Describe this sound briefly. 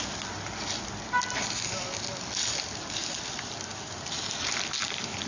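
Barbecue fire crackling, with scattered sharp pops at irregular intervals.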